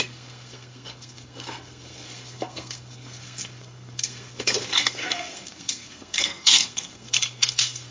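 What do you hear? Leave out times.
Scattered metallic clinks and clanks of hand tools and steel caliper bracket bolts being handled during front brake work.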